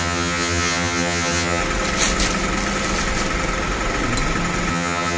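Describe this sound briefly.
Handling noise from assembling a metal candle stand.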